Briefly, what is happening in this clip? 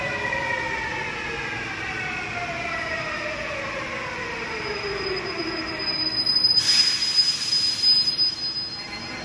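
Seoul Subway Line 8 electric train arriving and braking to a stop in an underground station: a running rumble under a whine of several tones that falls steadily in pitch as the train slows.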